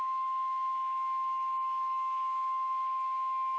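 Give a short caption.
NOAA Weather Radio emergency alert signal.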